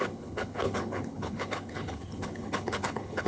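Heated kitchen knife sawing through a stiff plastic shampoo bottle: faint, irregular scratchy strokes, a few a second, with one sharper scrape about half a second in.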